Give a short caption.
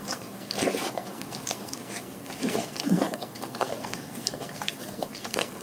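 A dog chewing and biting through a whole raw fish, with irregular wet crunches as its teeth break it up.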